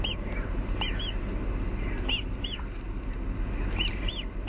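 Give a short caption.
Great tit nestlings in the nest box giving thin, high begging chirps over and over.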